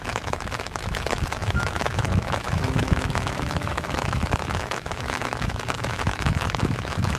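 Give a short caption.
Steady rain falling on the standing water of a flooded field: a dense, even patter of drops.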